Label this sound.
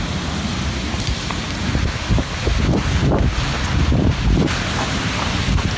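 car, footsteps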